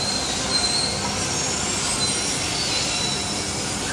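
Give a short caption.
Holztek HT-R1D CNC router's spindle machining a plywood panel.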